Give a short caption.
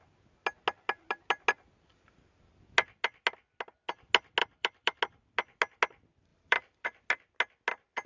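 A rusty metal bar tapping again and again on the corroded starter motor of a Johnson V4 outboard.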